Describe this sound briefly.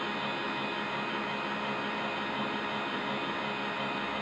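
Electric stand mixer running steadily at constant speed, its beater whipping cream and condensed milk in a stainless steel bowl: an even motor hum and whine with no change in pitch.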